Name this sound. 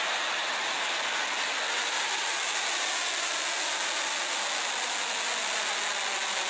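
rocket engine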